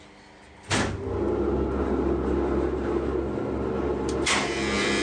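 A sharp clunk about half a second in, then the 1950s wharf crane's electric drive machinery runs with a loud, steady hum and rumble; another sharp click comes about four seconds in.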